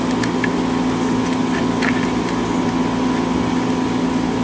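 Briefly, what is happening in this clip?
Steady low electrical or mechanical hum, with a few faint ticks scattered through it.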